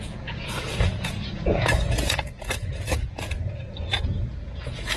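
Steel shovel blade digging into soil and roots: irregular scraping and chopping strokes, the loudest a little after two seconds in.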